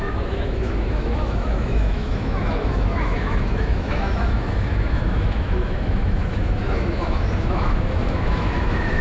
South Xizang Road Station, Shanghai - Walking in the subway station
Walking in the subway station, From the station entrance, Via escalators, After walking in the hall, Toward the platform, Voice message broadcasting station, Binaural recording, Zoom H6+ Soundman OKM II